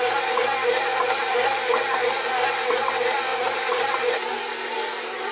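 KitchenAid Professional HD 475-watt stand mixer, with all-metal gears, running steadily as its dough hook kneads a large batch of wet pita dough in the steel bowl. Its steady motor hum carries light knocks about every two-thirds of a second as the dough turns. The knocks stop about three-quarters of the way through, and the sound gets a little quieter.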